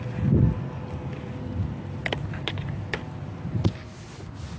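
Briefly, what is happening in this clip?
Phone handling noise.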